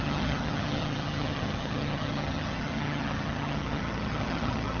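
An engine running steadily at a constant speed: a low, even hum with a hiss over it.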